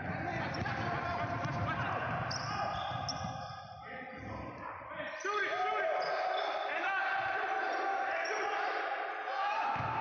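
Basketball dribbled on a hardwood gym floor during a pickup game, with sneakers squeaking as players cut. Players' voices echo in the large hall.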